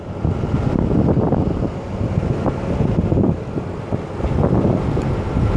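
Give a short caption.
Wind buffeting the microphone: a rough, uneven rumbling that swells and dips.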